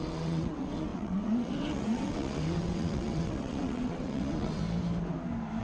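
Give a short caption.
Drift car engine revving up and down again and again, the pitch climbing and dropping through each slide, with tyres squealing and skidding sideways.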